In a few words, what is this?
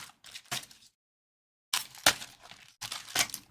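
card pack wrapper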